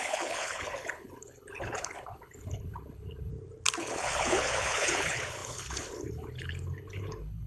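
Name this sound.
water splashing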